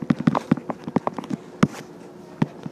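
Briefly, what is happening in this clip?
A stylus tip tapping and ticking on a tablet's glass screen during handwriting.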